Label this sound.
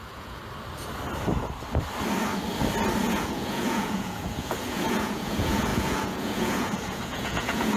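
electric train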